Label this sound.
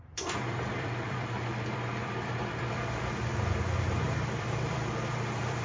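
finishing machine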